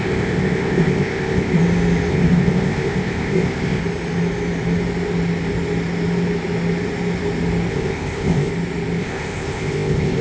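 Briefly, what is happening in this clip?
DC TIG welding arc from an Everlast Powertig 250EX at 175 amps, burning steadily on 304 stainless steel pipe as a bead is laid: an even hum and hiss.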